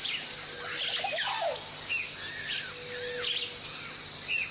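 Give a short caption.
Outdoor nature ambience of birds chirping and calling over a steady high insect chorus.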